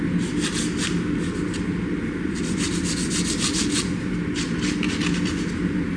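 Fingernails being filed with a nail file: short runs of quick rasping strokes, the longest run in the middle, over a steady low hum.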